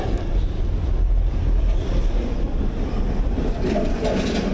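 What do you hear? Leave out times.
Wind buffeting the camera's microphone: a loud, uneven low rumble that swells and eases.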